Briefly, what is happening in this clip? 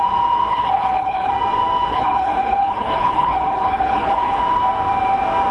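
A Seibu Shinjuku Line commuter train running away along the track.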